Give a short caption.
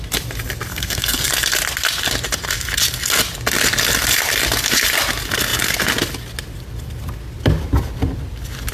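Foil trading-card pack wrappers crinkling and tearing open, with cards handled on a table between.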